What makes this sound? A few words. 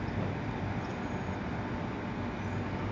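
footsteps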